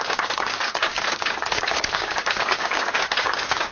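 A crowd applauding: many hands clapping in a dense, even patter.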